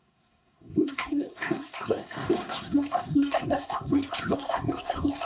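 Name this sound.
toilet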